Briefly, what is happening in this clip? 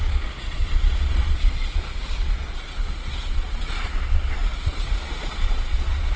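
Wind buffeting a GoPro's microphone during a ski run, a steady low rumble, with the hiss of skis sliding over packed snow.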